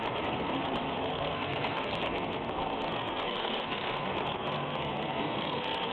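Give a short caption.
Loud, steady din of a mineral-water bottling and packing line running: conveyors and machinery clattering and rumbling without a break, with a faint high squeal now and then.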